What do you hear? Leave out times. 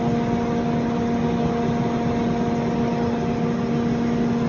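Cummins KTA50-G8 16-cylinder diesel generator set running at steady speed: a loud, even drone with a few held tones over dense machine noise.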